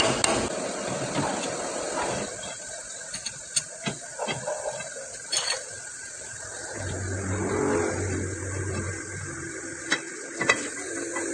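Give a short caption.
Steady machine hum that shifts pitch a few times.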